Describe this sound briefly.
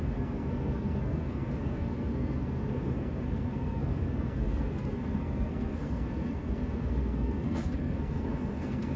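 Steady cabin noise aboard an Airbus A350 airliner: an even, unchanging low rumble of engines and airflow with a faint steady whine, and a few light clicks.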